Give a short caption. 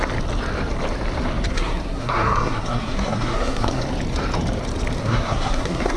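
Wind buffeting the microphone, with mountain bike tyres crunching over a loose, rocky dirt trail and the bike clattering over the bumps on a descent.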